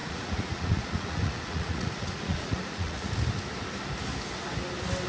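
Steady rushing background noise with an uneven low rumble, of the kind a running room fan makes.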